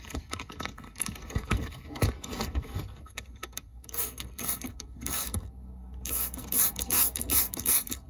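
Hand trigger spray bottle spritzing textile cleaner onto a cloth car seat: a few short hissing sprays about three and a half seconds in, then a quicker run of about six sprays near the end. A few sharp clicks come about one and a half seconds in.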